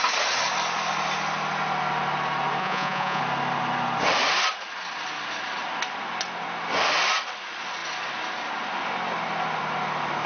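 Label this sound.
truck exhaust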